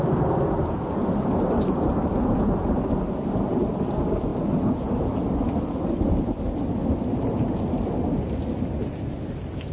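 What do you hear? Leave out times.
Steady rain falling in a thunderstorm.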